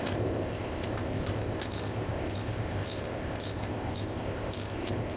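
Ratchet wrench clicking in short strokes, about one click every half second, turning the brake slack adjuster's adjusting nut to take up the slack on the new brake chamber.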